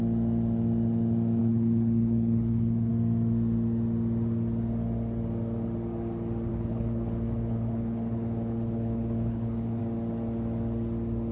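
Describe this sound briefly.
Cessna 414A Chancellor's twin turbocharged piston engines and propellers running steadily in high-altitude cruise: a constant low hum made of several steady tones, with no change in pitch.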